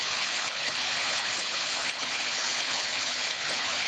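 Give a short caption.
Automatic roller clamp assembly machine running: a steady hissing rattle of its vibratory parts feeder and indexing star wheels, with faint regular clicks.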